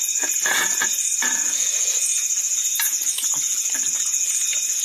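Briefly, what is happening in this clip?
Fingers mixing rice and curry on a steel plate, making scattered soft clicks and scrapes against the metal.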